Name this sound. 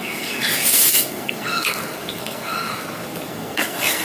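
spoon and bowl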